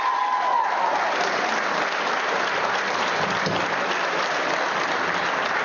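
Wedding guests applauding a toast, with a long cheering voice over the clapping that stops about a second in.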